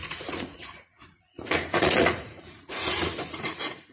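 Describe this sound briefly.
Irregular knocks, clicks and scrapes as a chainsaw's plastic housing and hand tools are handled and set down on a steel workbench.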